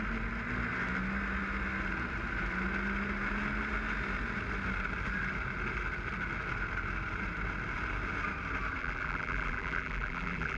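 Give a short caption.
Snowmobile engine running steadily at trail-riding speed, its pitch rising and falling a few times with the throttle, over a constant rush of track and wind noise.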